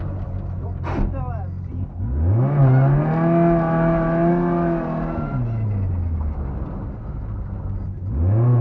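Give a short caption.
Škoda 130 rally car's four-cylinder engine heard from inside the cabin: idling at the stage start.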